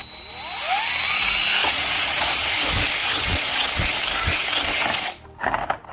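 Power drill spinning up and drilling through Kydex sheet, the bit worked around to widen the hole, running steadily for about five seconds before it stops. Plastic clatters from handling the holster near the end.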